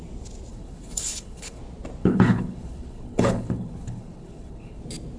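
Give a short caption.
Clear plastic wrapping crinkling as it is peeled off a book-shaped metal tea caddy.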